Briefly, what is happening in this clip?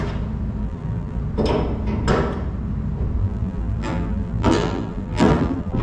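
Sharp knocks and clatters from hand work on a commercial kitchen sink faucet, five or six of them spaced irregularly, over a steady low hum.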